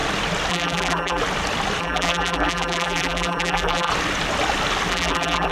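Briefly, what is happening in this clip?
Shallow stream flowing over rocks: a steady, even sound of running water that does not change.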